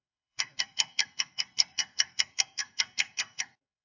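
Clock-like ticking, about five even, sharp ticks a second. It starts about half a second in and stops shortly before the end.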